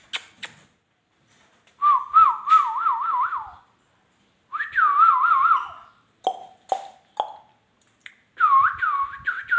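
Indian ringneck parakeet whistling: three warbling whistled phrases with a quick wavering pitch, the last the longest. Sharp clicks come at the start and again between the second and third phrase.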